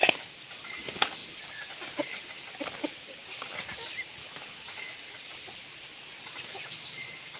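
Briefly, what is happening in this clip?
Chickens clucking on and off, over a thin steady high whine.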